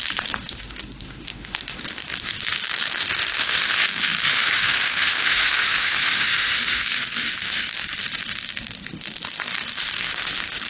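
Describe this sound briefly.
Soapy foam sponges squeezed and rubbed against the ears of a 3Dio binaural microphone.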